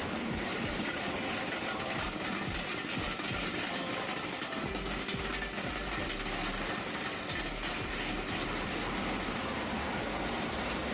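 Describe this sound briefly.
Diesel-hauled passenger train passing close by, its coaches' wheels clicking and clattering over the rail joints in a steady run.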